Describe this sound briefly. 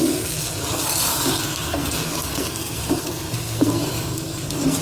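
Ridge gourd sizzling as it cooks in a clay pot, with a wooden spoon stirring and scraping against the pot.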